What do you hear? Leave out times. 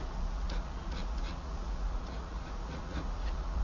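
Pencil scratching across paper in short, irregular sketching strokes.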